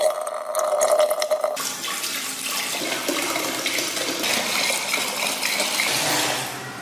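A stream of water poured into an empty glass tank, splashing and rushing as the tank fills, then cut off abruptly near the end.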